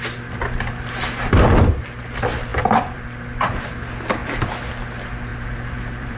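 Cardboard boxes being handled: a loud thump about a second in, then lighter scrapes and knocks as a long shock-absorber box is pulled out of a shipping carton.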